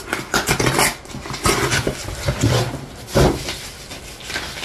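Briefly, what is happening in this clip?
Handling noises.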